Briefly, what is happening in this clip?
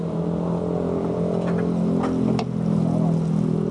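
A motor vehicle's engine running close by, a steady hum that strengthens and wavers slightly in pitch, over the sizzle of food frying in a wok on a charcoal stove.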